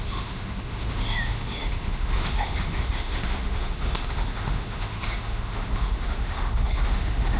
Green Ln, Malton, UK - Pheasants coming to roost ...
Pheasants coming to roost ... open lavalier mics clipped to sandwich box on tree trunk ... bird calls from robin ... blackbird ... crow ... tawny owl ... plenty of background noise ... females make high pitched peeps ... males hoarse calls ... and plenty of whirrings and rattling of wings when they fly to roost ...